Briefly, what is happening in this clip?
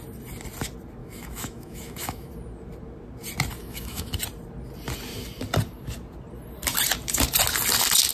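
Soft scattered flicks and rustles of trading cards being thumbed through in the hand.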